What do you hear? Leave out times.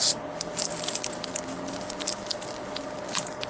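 Scattered faint clicks and small rustles close to the microphone.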